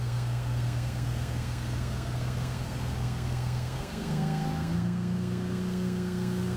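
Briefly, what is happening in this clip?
Passenger speedboat's engine running as the boat pulls away from the dock and gets under way, heard from inside the covered cabin.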